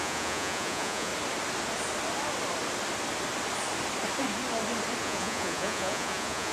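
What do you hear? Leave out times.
Steady rushing noise of running water, even and unbroken.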